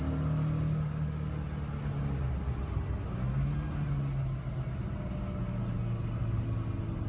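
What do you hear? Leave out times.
Classic Alfa Romeo Giulia's four-cylinder engine heard from inside the cabin, running hard around a race track.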